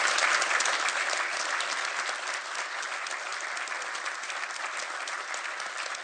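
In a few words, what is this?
applause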